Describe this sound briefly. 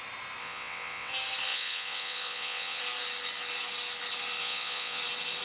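Dremel 4000 rotary tool with a porting bit grinding out and cleaning up the ports of a Chinese 80cc two-stroke bicycle-engine cylinder. It is a steady high whine with a rasping grind as the bit bears on the metal.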